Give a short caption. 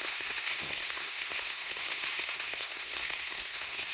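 Fillet steaks sizzling in a frying pan on campfire coals: a steady frying hiss with an occasional pop.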